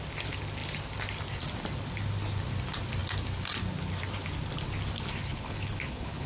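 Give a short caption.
Cats chewing dry kibble: irregular sharp crunches, a few louder than the rest, over a low steady hum.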